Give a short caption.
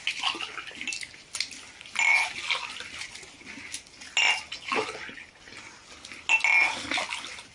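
Glass tea cups and dishes clinking as they are handled at a meal: a dozen or so short, irregular clinks and knocks.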